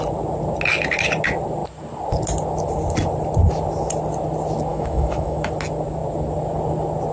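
Small plastic candy-shaped containers being handled and twisted open: sharp plastic clicks and taps, with a brief cluster of rattling clicks about a second in, over a steady low hiss.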